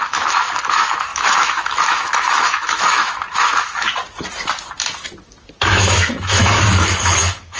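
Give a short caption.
Lego Technic rotary valve piston engine turned over by hand.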